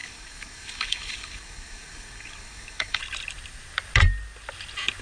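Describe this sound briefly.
A small puppy drum (young red drum) splashing at the surface beside a plastic kayak as it is landed by hand.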